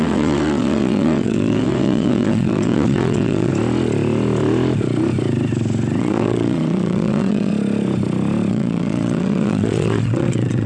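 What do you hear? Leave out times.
Dirt bike engine running as it rides a rough grassy trail, its pitch rising and falling with the throttle, with rattling from the bike.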